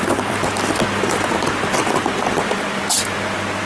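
A cat's paws and claws scratching and tapping on cardboard: a run of light, irregular scratches and taps, with one sharper hissy scrape about three seconds in. A small electric circulator fan hums steadily underneath.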